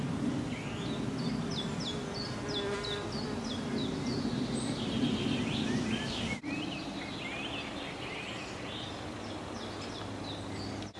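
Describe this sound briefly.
Woodland ambience: small birds chirping and singing over a low steady hum, with the sound dipping briefly a few times at cuts.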